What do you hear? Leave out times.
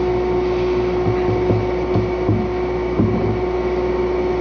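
Steady electrical hum and hiss from an old video recording, with a few faint low thumps scattered through.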